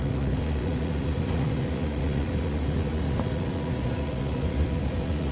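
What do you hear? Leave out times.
A large helical-cutterhead planer running, with a steady motor hum.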